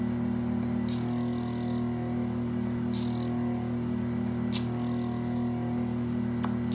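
A diamond-tip microdermabrasion machine's vacuum pump humming steadily, with a short soft hiss every second or two as the suction wand passes over the skin.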